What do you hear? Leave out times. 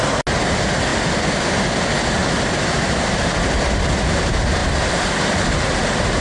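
Mountain stream rushing over rocks: a steady hiss of white water.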